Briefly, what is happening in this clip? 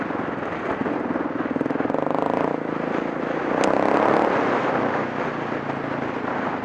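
Off-road motorcycle under way on a rough dirt and gravel track: the engine runs steadily under wind noise, with scattered knocks and clatter from the bumpy surface.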